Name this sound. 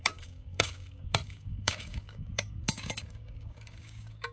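hammer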